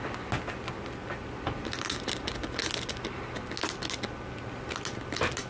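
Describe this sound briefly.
Pet rat nibbling a ridged potato chip.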